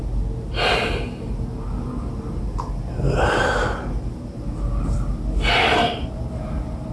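A person breathing heavily: three loud breaths about two and a half seconds apart, the last the loudest.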